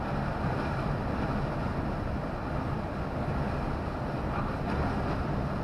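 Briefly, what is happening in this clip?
Steady engine and road noise heard inside a lorry cab driving at speed.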